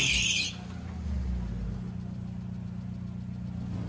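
Front tires of a Honda Civic with a swapped Honda B18C Type R engine squealing as the car launches under power, the squeal cutting off under a second in. Then the engine running steadily at low revs as the car rolls out. Both driven wheels spinning up and leaving double tread marks is the sign of a working limited-slip differential.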